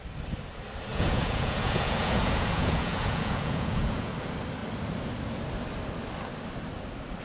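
Wind buffeting the microphone over surf breaking on the beach below, the wind picking up about half a second in.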